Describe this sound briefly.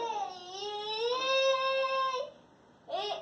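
Toddler singing a long wordless note that glides up, dips.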